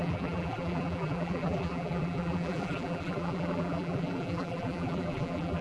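Steady low rumble of a distant fast ferry's engines as it pulls away from port.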